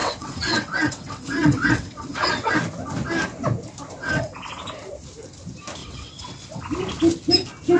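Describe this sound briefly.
Mandarin ducks giving soft, short repeated calls on and off.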